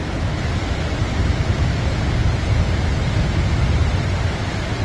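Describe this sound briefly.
Rain falling steadily, an even hiss.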